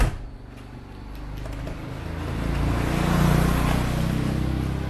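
A car door is pushed shut with a single thump just after the start. Then a vehicle drives past: engine hum and road noise rise to a peak about three and a half seconds in and fade, the loudest sound here.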